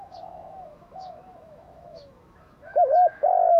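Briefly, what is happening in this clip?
Spotted dove cooing over and over.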